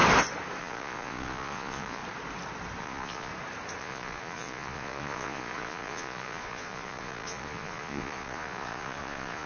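Heavy rain falling steadily on a clay-tiled roof and wet ground, a dense even hiss. It opens with a loud half-second burst of noise.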